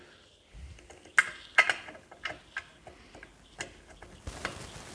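Scattered light clicks and knocks of metal parts as a pedal box fitted with brake master cylinders is handled and turned over, with a short rustling scrape near the end.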